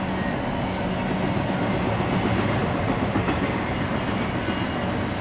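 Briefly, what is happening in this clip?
Double-stack intermodal well cars of a BNSF freight train rolling past: a steady rumble of steel wheels on rail, with occasional clicks.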